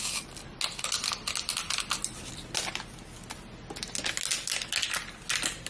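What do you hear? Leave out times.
Plastic sachets crinkling and tearing open by hand beside a ceramic cup.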